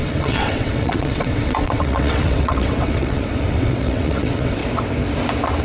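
Scattered light clicks and taps of power cables and a screwdriver being worked into a car audio amplifier's terminal block, in two small clusters, over a steady low hum.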